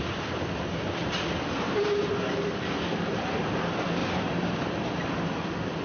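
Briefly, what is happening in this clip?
Freight cars of a long mixed freight train rolling past close by: a steady rumble of steel wheels with clickety-clack over the rail joints.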